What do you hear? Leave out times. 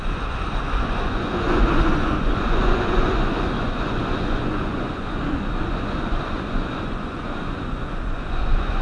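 Skis hissing and scraping over groomed snow on a downhill run, with wind buffeting the camera's microphone. The noise swells and eases as the turns go by.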